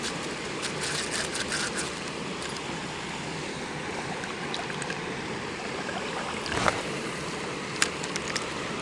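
A small river running steadily, an even rush of water, with scattered light clicks early on and one sharper knock later.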